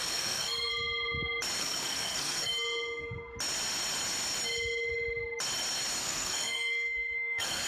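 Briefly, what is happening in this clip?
Electric school bell.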